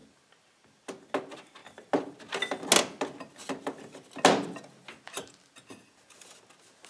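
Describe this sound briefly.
Snowmobile drive belt being worked by hand onto the bolted-open secondary clutch of a 2015 Arctic Cat XF 7000.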